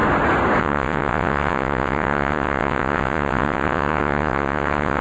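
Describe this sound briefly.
A large audience applauding, dense and steady, keeping up at full strength without letting up.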